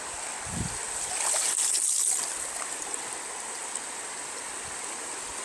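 Stream water running, with a low thump about half a second in and a brief splash about one and a half seconds in as a hooked brown trout is brought in.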